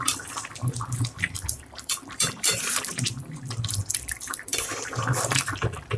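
Spoon stirring a thick chicken curry in a steel pot: wet sloshing of the gravy, with sharp clinks of the spoon against the pot, loudest a few times about two seconds in.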